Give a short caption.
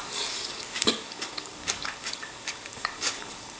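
A person chewing a mouthful of fresh vegetable salad (cucumber and tomato with mayonnaise), with small soft mouth clicks.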